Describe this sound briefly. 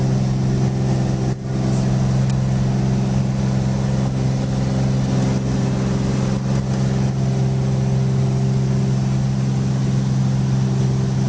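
Cessna 210's six-cylinder piston engine and propeller droning steadily, heard from inside the cabin during takeoff and the climb-out.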